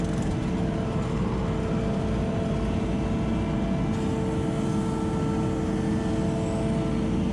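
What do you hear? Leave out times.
ASV RT-40 compact track loader's diesel engine running steadily, heard from inside the operator's cab as the machine drives and works its loader arms.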